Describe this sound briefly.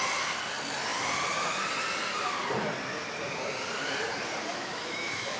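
Several electric off-road RC cars of the modified class racing at once: their motors give high whines that rise and fall in pitch as the cars accelerate and brake, overlapping continuously.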